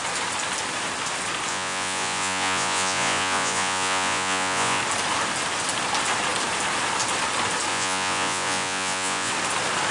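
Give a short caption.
Rain falling steadily.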